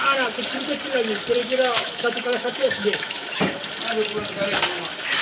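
A man talking over a steady rushing background noise, with a single short knock just before three and a half seconds in.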